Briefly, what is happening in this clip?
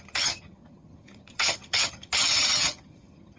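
Cordless drill-driver run in short trigger bursts.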